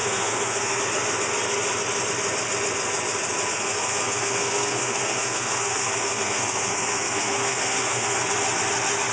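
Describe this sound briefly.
Freshly rebuilt 383 Magnum big-block V8 of a 1969 Plymouth Road Runner idling steadily, heard from beside the open engine bay.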